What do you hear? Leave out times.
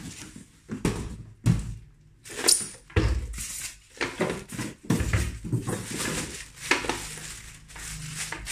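Clear plastic bag crinkling and polystyrene foam packing rubbing as a boxed welding machine is unwrapped by hand. The rustles come irregularly, with a few dull thumps of the machine being handled.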